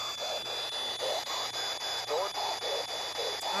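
P-SB11 spirit box sweeping through radio stations: short chopped fragments of static and broadcast sound about four a second, over a steady high whine. The FM sweep-rate light is set at 250 ms.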